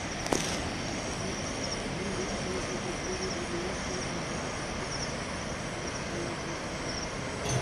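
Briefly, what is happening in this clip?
Outdoor hillside ambience: insects chirping steadily in a high, repeating pattern over a soft even hiss, with a few brief knocks.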